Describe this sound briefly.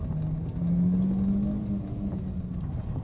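A small hatchback's engine heard from inside the cabin during a timed slalom run, the revs going up and down as the car is driven through the cones.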